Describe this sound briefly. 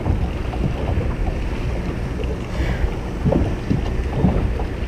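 Wind rumbling on the microphone over open water: a steady low rumble.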